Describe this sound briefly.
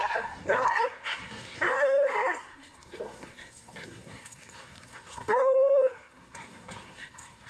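Dogs barking and yelping as they play together, in separate outbursts.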